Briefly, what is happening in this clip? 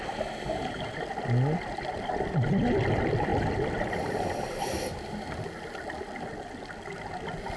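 Underwater sound of a scuba diver's exhaled bubbles gurgling from the regulator in several bursts.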